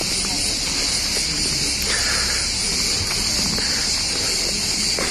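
Steady, high-pitched chorus of cicadas in the trees, running without a break.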